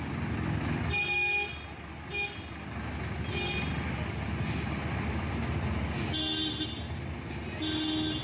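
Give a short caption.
Ashok Leyland coach's diesel engine running as the bus moves off slowly.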